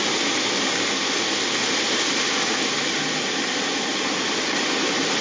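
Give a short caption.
Heavy driving rain in a storm: a dense, steady hiss that swells and eases slightly with the gusts.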